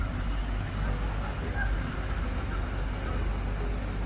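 A steady low engine rumble, as of a vehicle engine idling, with a faint high whine that rises slowly in pitch from about a second in.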